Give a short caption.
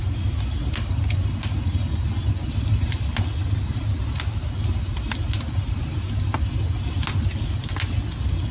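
Wood campfire burning.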